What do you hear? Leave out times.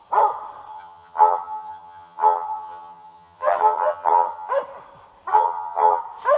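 Squirrel dog barking up a tree at a treed squirrel.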